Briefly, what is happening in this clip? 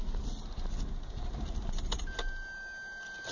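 Vauxhall Corsa C's Z10XE 1.0-litre three-cylinder engine idling steadily, heard from inside the cabin.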